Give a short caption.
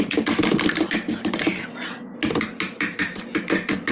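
A utensil beating eggs in a plastic mixing bowl.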